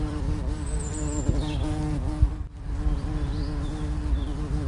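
Honeybees buzzing around open hives, a steady hum. The bees are drawn out by the smell of freshly poured sugar syrup in the feeders. The hum dips briefly about halfway.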